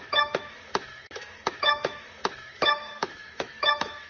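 Clock-like ticking: sharp clicks about three a second in a repeating pattern, each with a brief bright ring.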